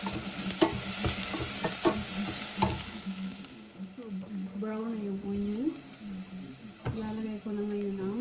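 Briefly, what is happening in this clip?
Chopped onion sizzling in hot oil in a stainless steel pot, starting sharply as it is tipped in, while a wooden spoon stirs it with scattered knocks and scrapes against the pot.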